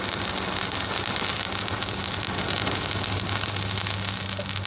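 Pile of potassium permanganate burning after being ignited with glycerine: a steady hiss of flame with many small crackles and pops.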